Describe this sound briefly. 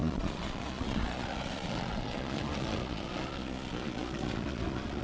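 Wind buffeting the microphone in a steady low rumble, over a rush of water from the hot spring pools.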